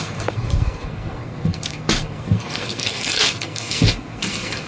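Saree cloth and blouse pieces being handled and unfolded: irregular rustles and crinkles, with a dull thump about four seconds in.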